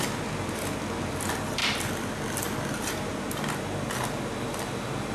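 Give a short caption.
Metal scraper scraping and tapping across a frozen cold plate as a thin layer of ice cream is spread.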